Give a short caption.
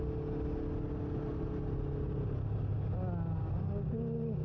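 Motorcycle engine running at a steady cruise with a constant note under heavy wind noise.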